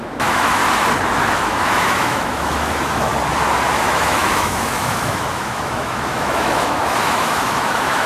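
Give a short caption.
Car traffic on a bridge heard from beneath the steel deck: a dull, muffled rumble of cars driving overhead.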